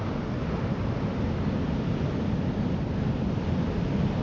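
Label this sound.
ocean waves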